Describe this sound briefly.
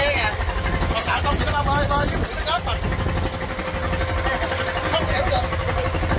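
Small wooden boat's engine running steadily under way, a continuous low drone with a constant hum above it. Indistinct voices talk over it at times.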